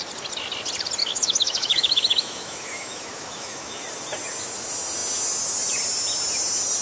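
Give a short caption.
Outdoor nature ambience.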